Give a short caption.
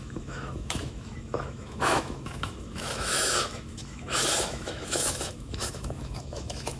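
A person chewing a mouthful of soft, mushy kimbap (seaweed-wrapped rice roll).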